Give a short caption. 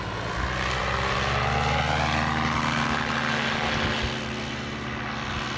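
Paramotor engine and propeller droning as the powered paraglider flies past overhead.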